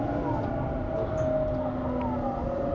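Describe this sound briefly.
Cabin sound of a JR E233-3000 series electric commuter train under way: a steady rumble of wheels on rail.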